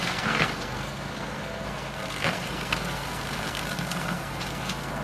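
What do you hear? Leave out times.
Grillo Climber 10.27 AWD ride-on brush mower running steadily while its deck cuts through tall weeds and brush, with a few sharp cracks of woody stems being chopped. The engine note jumps abruptly a few times.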